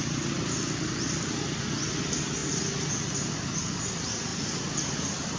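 Steady low hum of distant motor traffic, with short high chirps repeating about twice a second over it.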